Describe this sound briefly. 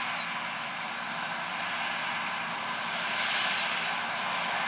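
John Deere 9770 STS combine running steadily while harvesting wheat.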